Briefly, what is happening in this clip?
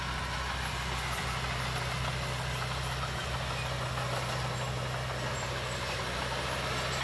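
Heavy diesel machinery running steadily: a dump truck and a small crawler bulldozer working on a soil fill, giving a continuous low engine drone.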